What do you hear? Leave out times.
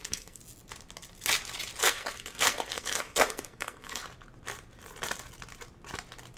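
Foil trading-card pack wrappers crinkling and tearing open by hand, with cards slid out and handled. Irregular crackles throughout, with a few sharper taps.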